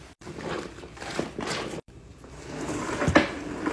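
Spin mop in use: the microfiber mop head swishing and scrubbing over a wet floor, then spinning in its wringer bucket. It comes in two short takes that each swell and cut off abruptly. The second builds to a sharp knock near the end.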